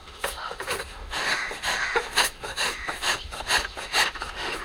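A block of jaggery being scraped into shavings with a metal blade over a wooden bowl: repeated rasping strokes, about two a second.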